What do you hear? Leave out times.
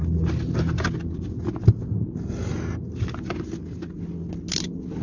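Paper and kraft-paper mail envelopes being slit and torn open one after another: repeated rustling, scraping and tearing of paper with sharp handling clicks, over a low steady hum.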